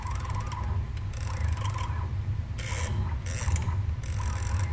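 CNC lathe axis drive being jogged in short moves. The motor whine and hiss start and stop about six times, over a steady low machine hum.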